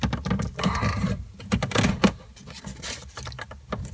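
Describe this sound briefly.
Handling noise close to the microphone: irregular clicks, knocks and rustling as PEX tubing is worked into a push-fit plumbing fitting.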